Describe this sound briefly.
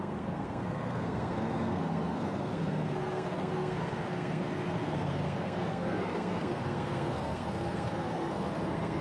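Steady low drone of ship diesel engines, with a few steady low hums, growing gradually louder.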